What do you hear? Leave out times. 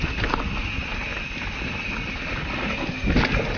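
Mountain bike riding fast down dirt singletrack: tyres rolling over dirt, with the bike rattling and knocking over bumps and roots. A low wind rumble on the microphone runs under it.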